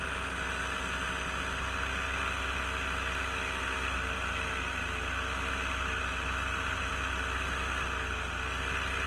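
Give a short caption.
Paramotor engine and propeller running steadily in cruising flight, with a constant rush of air past the microphone.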